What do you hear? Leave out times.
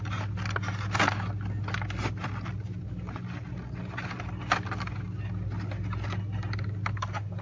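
Hot Wheels blister-pack cards being handled and shuffled on a store shelf: scattered scrapes, clicks and plastic rustles over a steady low hum.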